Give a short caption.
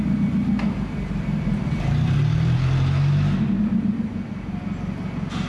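Propane engine of a 1991 Mitsubishi 5,000 lb LP forklift running as the truck is driven about, its pitch rising and falling as the engine revs up and eases off several times. A few short knocks and clatters come through along the way.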